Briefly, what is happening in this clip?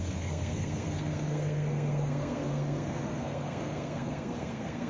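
Express train passing close by at speed.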